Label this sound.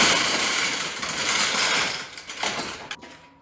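garage door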